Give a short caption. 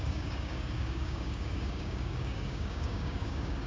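Ford Transit van's engine idling steadily.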